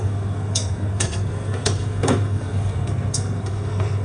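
A stainless-steel colander knocking against a steel cooking pot as boiled spaghetti is lifted from it into the sauce: several sharp metallic clinks over a steady low hum.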